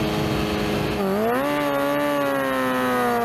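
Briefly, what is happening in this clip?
BMW S1000RR inline-four sports bike engine idling on the starting grid.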